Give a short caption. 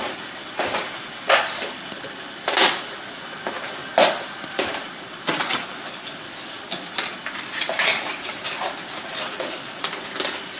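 Scattered clicks and knocks of small hard objects being handled.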